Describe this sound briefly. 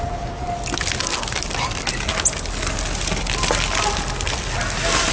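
Plastic sheeting crinkling and rustling, with gritty scraping of sand and cement, as a hypertufa bird bath casting is worked loose from its mold and lifted off.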